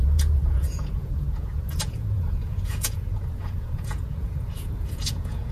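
Eating sounds from a seafood boil eaten by hand: soft mouth clicks and smacks about once a second, over a low steady hum that eases after the first second.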